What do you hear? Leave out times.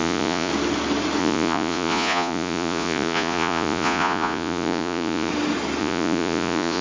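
Heavy diesel machinery running steadily, with continuous crunching and scraping and a few sharp knocks scattered through it.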